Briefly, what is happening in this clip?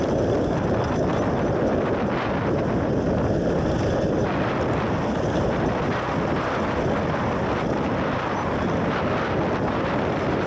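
Motorcycle running at a steady pace: a dense, even rumble with no clear rise or fall in pitch.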